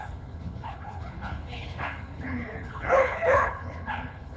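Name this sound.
dog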